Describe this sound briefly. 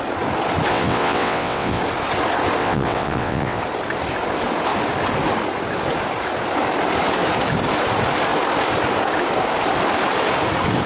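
Sea waves washing in steadily, with some wind.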